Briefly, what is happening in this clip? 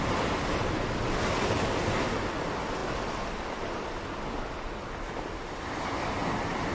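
Sea surf washing onto a shore.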